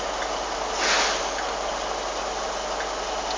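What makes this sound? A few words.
diesel train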